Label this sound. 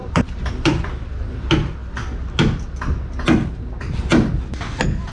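hammer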